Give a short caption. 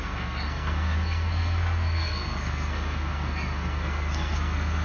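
GMC bucket truck running with a steady low drone while its boom is hydraulically raised and swung.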